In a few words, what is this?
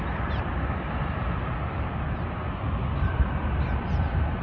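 jet airliner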